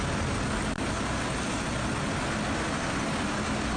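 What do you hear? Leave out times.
Electric-motor-driven cotton-opening machines running together, a loud, steady, unbroken machinery noise of spinning drums and gears working cotton.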